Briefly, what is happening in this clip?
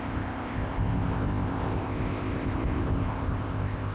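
Steady road traffic noise.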